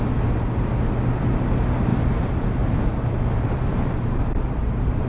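Honda CBF600's inline-four engine running at a steady cruise, a low even hum under heavy wind rush on the microphone.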